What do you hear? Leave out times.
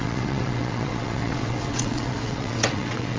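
A steady low hum, with a few faint light ticks as a marker and ruler are handled on paper.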